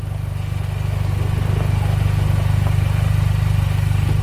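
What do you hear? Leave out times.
A car pulling up: a low engine rumble that grows steadily louder.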